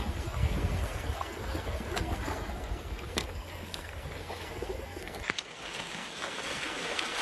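Outdoor shoreline ambience: wind buffeting the microphone as a fluctuating low rumble over a steady wash of surf, with a few faint clicks. The wind rumble drops away abruptly about five seconds in.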